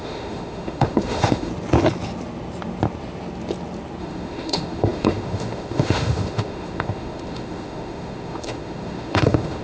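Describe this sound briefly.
Chewing and eating sounds of a mouthful of macaroni-and-rice goulash, with scattered sharp clicks and knocks of a metal spoon against a plastic tub.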